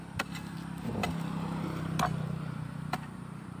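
Steel hoe blade chopping into hard, compacted soil, four strikes about a second apart, the third the loudest. A low steady hum runs under the middle strikes.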